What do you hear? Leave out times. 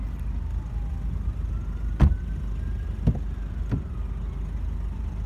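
Steady low outdoor rumble.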